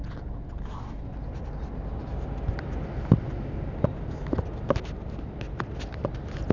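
Camera handling noise as the camera is fitted against a car's body: fingers rubbing and tapping on it, giving a run of sharp clicks and knocks over a steady low rumble, most of them in the second half.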